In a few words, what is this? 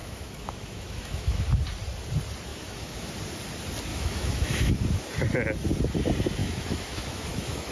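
wind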